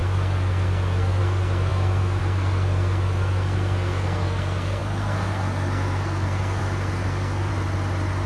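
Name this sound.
car engine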